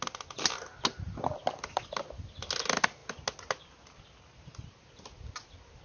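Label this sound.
fishing tackle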